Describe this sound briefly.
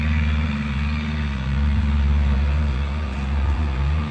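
A truck driving past.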